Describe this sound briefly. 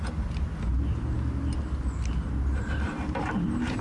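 Sharp metallic clicks and snaps from a hand wire stripper as it grips and strips a wire end, about half a dozen irregular clicks, with a low steady rumble underneath.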